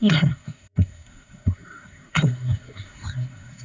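Computer mouse clicks picked up by a call microphone: two sharp clicks about two seconds apart and a fainter one between them, over a faint low hum.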